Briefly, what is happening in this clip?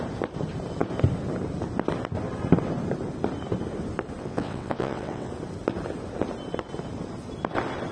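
Hand-held green pyro torches burning with a steady fizzing hiss, dotted with many sharp crackles and pops at irregular intervals.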